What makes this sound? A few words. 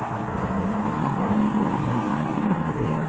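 engine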